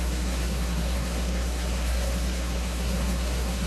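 Steady low electrical mains hum with a faint hiss over it, unchanging throughout: background noise on the audio track of a transferred VHS tape with no programme sound.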